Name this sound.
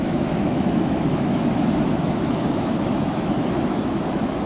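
wind and waves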